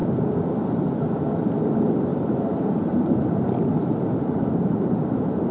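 Steady, even low background rumble with no calls or distinct sounds standing out.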